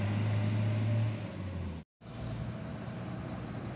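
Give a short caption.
Trucks and other vehicles passing close by one after another, their diesel engines running and tyres on asphalt, louder as each goes past.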